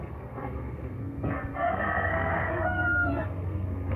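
A single long bird call, about two seconds, starting one and a half seconds in, held on one pitch and dropping away at the end, over a low steady hum.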